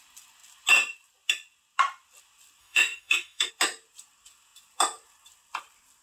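Metal fork and plastic spatula tapping against a glass baking dish while fried vermicelli is spread in it: about nine sharp taps at uneven intervals, the first, about half a second in, the loudest.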